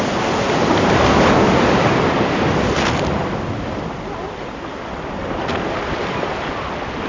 磯崎村, Fengbin Township - Small pier
Small pier, Waves, Birdsong sound, Tourists, Very hot weather
Zoom H2n MS+XY
Fengbin Township, 花東海岸公路, August 2014